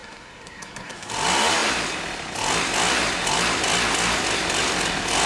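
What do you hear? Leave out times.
Brand-new Zenoah G62 single-cylinder two-stroke model-airplane engine turning a 23x8 propeller during its break-in run.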